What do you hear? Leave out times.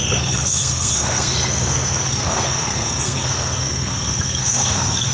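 Late-summer insects trilling steadily at a high pitch, with short, falling bird chirps scattered throughout and a few sharper, louder calls.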